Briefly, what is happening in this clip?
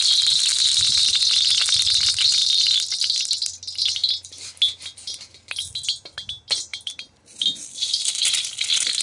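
Hot oil and a frying egg sizzling in a wok.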